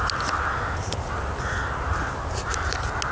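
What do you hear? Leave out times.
Crows cawing repeatedly in the background, with a few sharp clicks from the plastic chocolate cup being handled over the bowl.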